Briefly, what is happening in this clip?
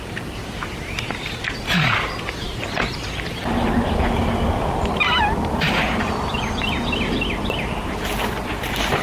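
A man straining to lift a heavy log of about 200 pounds: short strained grunts, with a few sharp knocks and scrapes against the bark.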